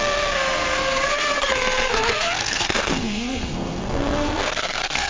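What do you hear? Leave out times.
FPV quadcopter's brushless motors and propellers whining.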